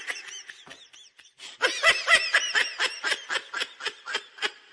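A person laughing: a short bout of giggling, a pause of about a second, then a longer run of quick ha-ha bursts, several a second, that fades out near the end.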